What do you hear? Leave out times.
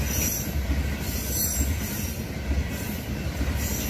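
Canadian Pacific freight train cars rolling past on the rails: a steady low rumble of wheels and cars, with a high screech from the wheels that swells and fades over and over.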